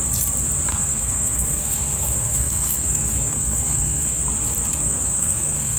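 A steady high-pitched whine runs throughout, with a few faint soft clicks of fingers tearing boiled chicken meat off the bones.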